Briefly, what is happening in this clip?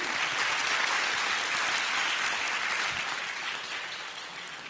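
Audience applauding.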